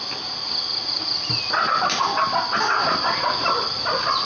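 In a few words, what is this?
rooster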